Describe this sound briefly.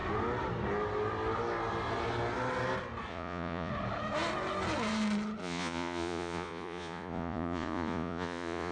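Ford Mustang drift car's engine revving up and down over and over as it drifts, with the screech of the spinning rear tyres.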